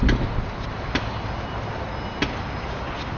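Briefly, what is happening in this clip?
Handling noise from gloved hands working in grass and soil.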